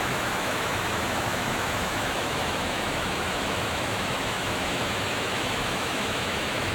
At the water driven wood saw house, which is now turned into a museum. The sound of an outdoor water wheel.
soundmap d - social ambiences, water sounds and topographic feld recordings